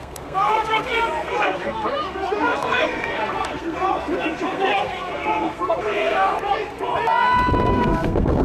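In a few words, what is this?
voices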